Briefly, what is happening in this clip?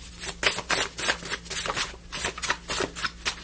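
A stack of cards being shuffled by hand.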